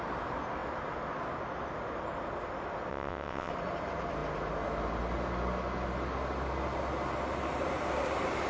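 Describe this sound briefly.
Luas light-rail trams running along the track.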